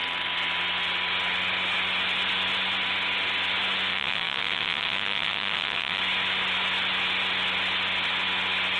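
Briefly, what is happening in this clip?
Onboard sound of a Super Cub LP model plane's electric motor and propeller running, with wind rushing over the camera. The motor's pitch changes with throttle.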